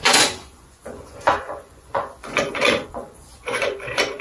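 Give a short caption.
Metal clunks and knocks as a steel tube is set in a drill-press-mounted tube notcher and the drill's feed handle is worked.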